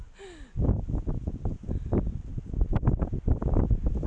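Wind buffeting the microphone, a loud, gusty rumble that sets in suddenly under a second in. Just before it, a brief falling voice-like sound.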